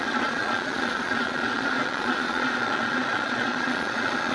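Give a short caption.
Vitamix blender running steadily at top speed (10), blending a full jar of green juice: an even whir with a constant high tone.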